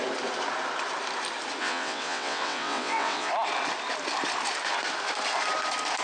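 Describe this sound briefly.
Hoofbeats of a Thoroughbred horse trotting on wet, muddy dirt arena footing, a steady run of soft thuds.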